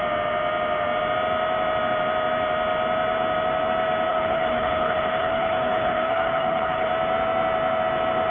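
DJI FPV drone's motors and propellers whining steadily in cruising flight, a high hum holding one pitch that wavers only slightly.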